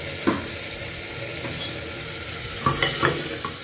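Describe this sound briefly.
Tomatoes and ground spices sizzling steadily in hot oil in a steel-lined pot, with a ladle stirring and clinking against the pot now and then.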